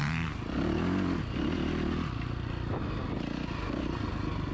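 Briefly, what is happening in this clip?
A motor vehicle engine running.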